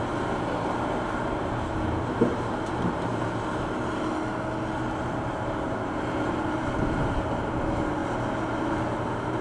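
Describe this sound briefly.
John Deere backhoe loader's diesel engine running steadily while the machine digs with its rear bucket.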